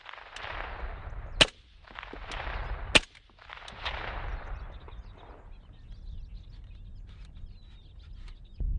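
Three shots from a suppressed C39 V2 7.62x39 AK-pattern pistol fired out of a vehicle's window, about a second and a half apart. Each shot is followed by a fainter crack and a rolling echo. A low rumble comes in near the end.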